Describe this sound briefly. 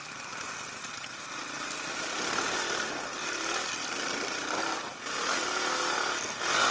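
Off-road dirt bike engines running under throttle as the bikes ride a trail, heard from on board.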